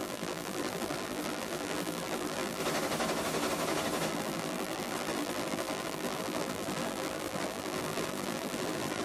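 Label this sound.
steam train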